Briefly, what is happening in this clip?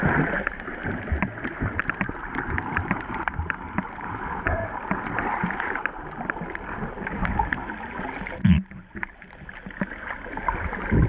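Muffled underwater noise picked up by a camera beneath the surface.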